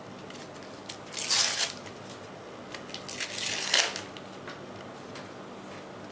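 Paper sticker packet being torn open by hand: two short tearing, crinkling rustles, about one and a half and four seconds in, with light clicks of the stickers being handled.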